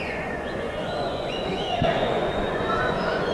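A quiet lull in the boxing-venue background: faint murmur with a few faint, distant voices, and a single soft click about one and a half seconds in.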